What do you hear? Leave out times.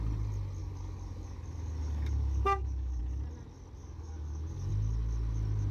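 Peugeot 405 car engine running at low speed as the car manoeuvres and pulls forward.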